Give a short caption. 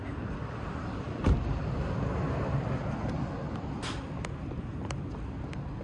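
City street noise with cars passing.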